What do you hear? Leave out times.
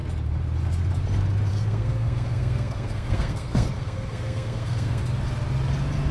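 Sports car engine accelerating.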